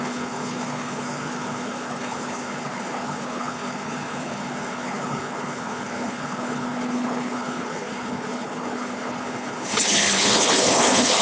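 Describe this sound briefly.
CNC plasma cutter cutting 2 mm mild steel.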